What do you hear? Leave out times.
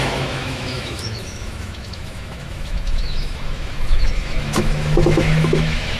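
Outdoor background with faint birdsong.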